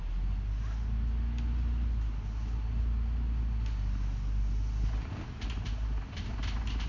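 City bus diesel engine and drivetrain running while under way, a steady low drone heard from inside the bus, easing off about four and a half seconds in. Rattles and clicks grow more noticeable near the end.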